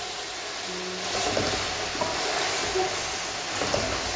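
Chicken pieces and freshly added potato cubes sizzling in hot oil in a large metal pot, a steady hiss with a few small clicks. A wooden spoon stirs through them near the end.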